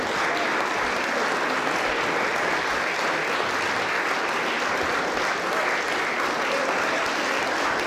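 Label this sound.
applause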